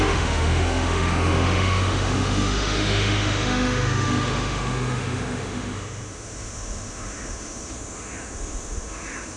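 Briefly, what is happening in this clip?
A motor vehicle passing close by.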